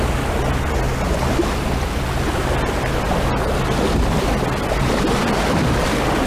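Sea waves washing against and around the hull of a tandem fishing kayak, the rush of water growing louder about four and a half seconds in as a wave breaks in white water alongside.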